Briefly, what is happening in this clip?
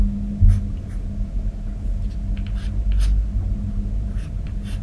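Graphite pencil drawing on paper.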